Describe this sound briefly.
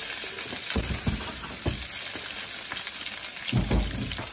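Blanched green beans frying in hot olive oil and butter with garlic: a steady sizzle with fine crackling as they go into the pan.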